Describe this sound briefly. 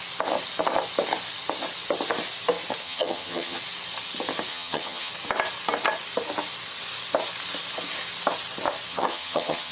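Chopped onions sizzling in oil in a ridged grill pan, stirred with a wooden spoon that scrapes and knocks against the pan many times over the steady hiss of the frying.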